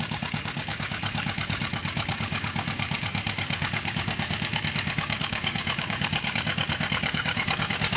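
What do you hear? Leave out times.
John Deere 60's two-cylinder engine working hard under full load, pulling a weight-transfer sled.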